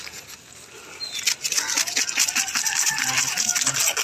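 Knife blade scraped quickly and repeatedly against a tilapia's skin, rasping off the scales in a rapid run of short scratchy strokes that starts about one and a half seconds in.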